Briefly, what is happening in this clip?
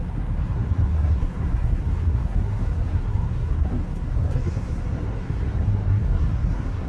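A car driving on wet, slushy streets: a steady low rumble of tyres and engine.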